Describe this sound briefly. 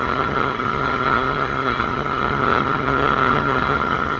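Motorcycle engine running as the bike rides along.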